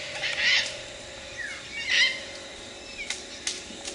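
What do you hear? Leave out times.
Sulphur-crested cockatoos screeching: about half a dozen harsh calls spread apart.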